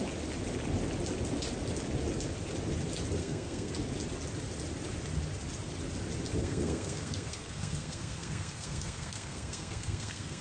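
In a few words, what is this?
thunderstorm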